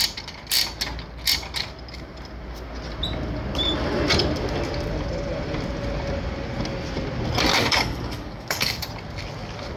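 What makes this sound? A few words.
chain hoist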